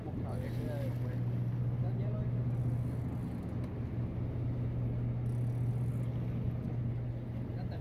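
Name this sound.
boat engine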